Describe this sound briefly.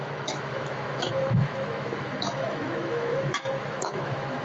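Close-miked chewing of roti and arbi curry.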